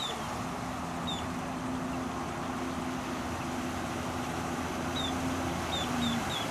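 Stage 2 tuned Sea-Doo RXP-X jet ski engine running steadily at low speed, with a short rise in pitch near the end. Birds chirp several times.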